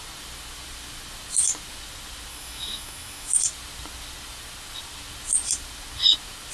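Computer mouse button clicking: four quick double clicks about two seconds apart, with a softer single click between the last two.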